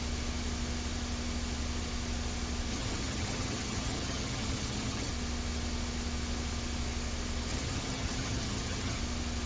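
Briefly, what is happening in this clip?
Steady hiss with a low hum and a faint steady mid-pitched tone, unchanging throughout: background noise of the recording with no other sound.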